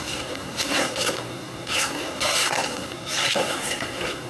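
Small cardstock cards being handled and shuffled by hand, sliding and tapping against one another in a few short, soft rustles.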